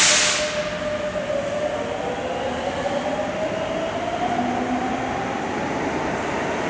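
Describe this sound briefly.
Madrid Metro 9000-series train pulling out of a station.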